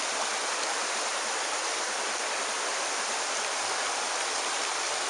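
Shallow river running over a rocky bed: a steady hiss of flowing water that cuts off suddenly near the end.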